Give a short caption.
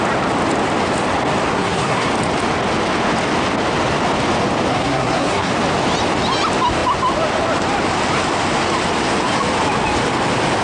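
Ocean surf breaking and washing up the beach in a steady wash.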